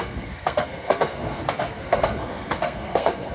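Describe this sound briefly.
Freight train passing close by.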